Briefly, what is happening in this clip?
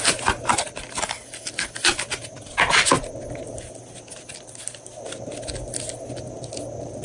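Slime being worked and squeezed with plastic piping bags.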